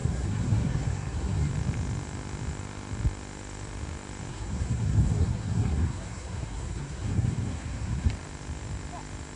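Wind buffeting the camcorder microphone in irregular low gusts, over a faint steady electrical hum.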